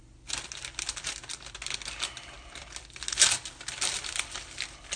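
Jolly Rancher hard candy's plastic wrapper crinkling as it is unwrapped by hand: a run of crackles with a louder burst about three and a half seconds in.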